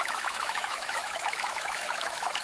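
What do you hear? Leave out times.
Creek water flowing over stones, a steady babbling and trickling that never lets up.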